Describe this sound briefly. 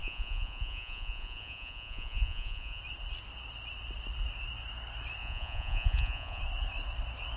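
A dense chorus of spring peepers, their high peeps merging into one continuous shrill band. Irregular low rumbles come and go underneath.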